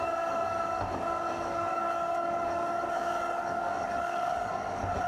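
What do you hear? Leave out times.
Hankai Tramway Type 351 tram's nose-suspended traction motors and gears whining, the pitch climbing slowly as the tram gathers speed.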